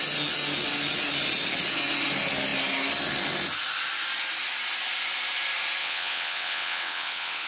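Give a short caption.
Handheld angle grinder running at speed.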